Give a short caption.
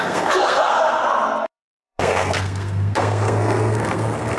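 Skateboard wheels rolling and scraping with clacks of the board.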